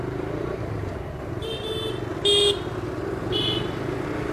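Motorcycle engine running steadily while riding through street traffic, with short high-pitched vehicle horn beeps: a double beep a little before two seconds in, the loudest honk at about two and a half seconds, and one more near four seconds.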